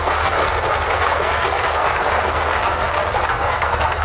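Audience applauding: many hands clapping at once in a dense, steady stream.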